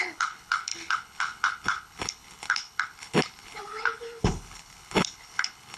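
Ratchet wrench clicking as it turns a wheel puller's screw to draw the shaft off a Jabsco raw water pump, about four clicks a second at first and then slower and more spaced out. A short burst of voice and a dull thump come a little past the middle.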